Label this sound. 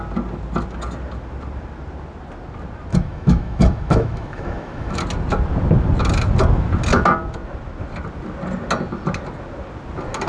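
wrench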